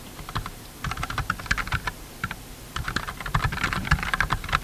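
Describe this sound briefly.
Two-handed typing on an ON THE 15 mechanical keyboard with TECSEE Pudding switches and Doys PBT keycaps. Quick runs of key clacks follow one another, with short pauses between them.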